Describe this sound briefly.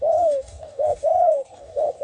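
Several caged Malaysian-strain spotted doves cooing, short arched coos following one another closely and overlapping throughout.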